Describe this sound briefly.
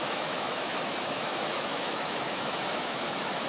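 Steady rush of a small waterfall and the stream cascading over rocks below it.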